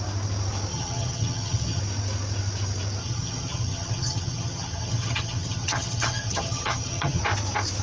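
Steady background noise, a high-pitched whine with a low hum under it, and a quick run of small clicks or taps between about five and seven and a half seconds in.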